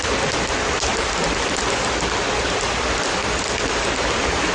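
Steady rushing of a stream, with a few faint ticks.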